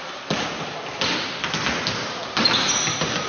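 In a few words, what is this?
basketball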